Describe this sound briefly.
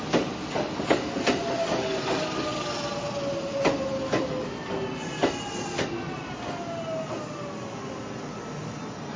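Kintetsu electric commuter train pulling into a station. Loud wheel clicks over the rail joints, and several whining tones that fall in pitch as it slows.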